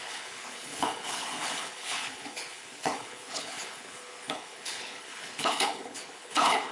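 Knife cutting peeled bottle gourd on a wooden chopping board: scattered knocks of the blade going through the flesh onto the board. The knocks come closer together and louder near the end as the gourd is chopped into cubes.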